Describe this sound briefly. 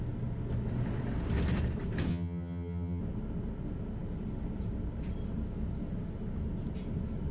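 Mercedes-Benz Citaro articulated city bus standing at a stop with its diesel engine idling steadily.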